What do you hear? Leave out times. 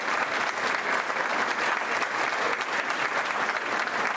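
Audience applauding: a dense, steady clatter of many hands clapping at once, holding at an even level throughout.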